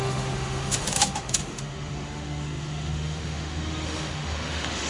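Steady low mechanical hum, with a few light metal clinks about a second in as parts are handled in the engine bay.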